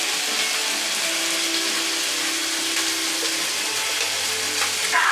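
Venison burger patties sizzling steadily in a frying pan, with a few small clicks and a short, louder hissing burst about five seconds in.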